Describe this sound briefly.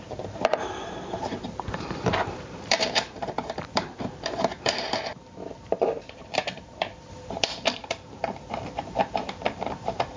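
Dense, irregular clicking, tapping and rattling of small hardware and tools being handled while parts are fitted into a battery box's front panel, over a faint steady hum.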